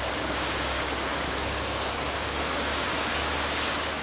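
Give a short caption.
Whitewater of the Animas River rapids rushing.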